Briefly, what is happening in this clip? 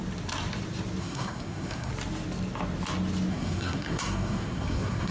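Vintage Dresden-made folding bellows camera being closed by hand: a few sharp metal clicks and light handling rattles as the lens standard is pushed back and the front bed folds up.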